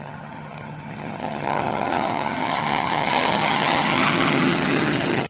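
F-35 fighter's single F135 jet engine at full afterburner on takeoff, a dense roar that grows steadily louder as the jet rolls toward and past, then cuts off suddenly near the end.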